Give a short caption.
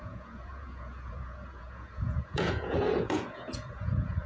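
Large steel tailor's shears snipping through cotton fabric.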